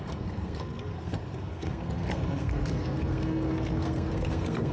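Small water slaps and lapping against a kayak's hull, with scattered light clicks over a low rumble. About halfway through, a steady low hum comes in and holds.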